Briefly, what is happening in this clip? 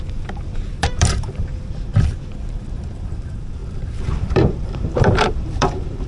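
A few sharp clicks and knocks as a fishing rod and spinning reel are handled, over a low steady rumble.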